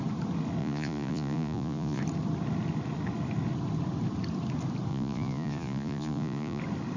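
Steady low rush of a small river flowing, with light splashes and drips as mute swans dabble with their heads under water, and a few faint high chirps.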